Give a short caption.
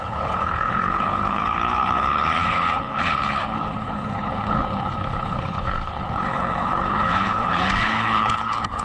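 Off-road motorcycle engine heard from on board, revving up and falling back again and again as the bike is ridden along a dirt track, with occasional sharp knocks and rattles.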